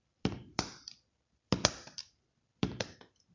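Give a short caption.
Blue plastic highlighter being flipped and clattering down onto a spiral-bound notebook again and again.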